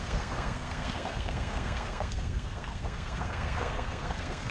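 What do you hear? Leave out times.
Steady low rumble of wind on the microphone.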